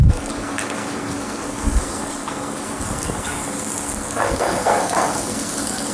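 A low thump right at the start, then a piece of turbot sizzling in a stainless steel frying pan, a steady high hiss that grows stronger about halfway through.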